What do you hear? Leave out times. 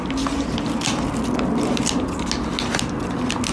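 Kitchen scissors snipping through kimchi.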